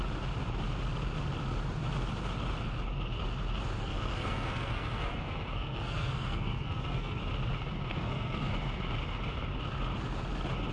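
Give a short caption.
Steady wind rush on a moving action camera's microphone, over continuous engine and road noise from the vehicle it rides on.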